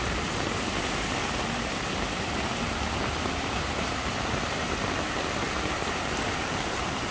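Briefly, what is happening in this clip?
Heavy rain with cars driving through deep floodwater on the road, their wheels pushing and splashing through the water and their engines running under the rush.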